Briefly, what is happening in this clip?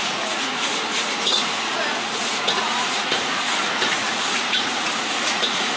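Wok stir-frying over a high gas flame: a steady sizzle and burner hiss, broken by quick runs of metal clicks and scrapes as a ladle works against the wok.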